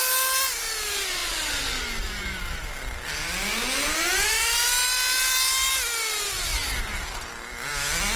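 Vertex .18 two-stroke nitro engine in a 1/10 scale RC truck, revved to full throttle and let off again and again during its break-in: the pitch holds at a high whine, falls away, climbs again about three seconds in, falls, and climbs once more near the end.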